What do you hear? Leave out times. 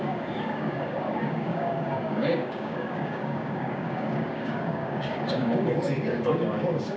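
Steady murmur of a stadium crowd from a football match broadcast, with indistinct voices over it.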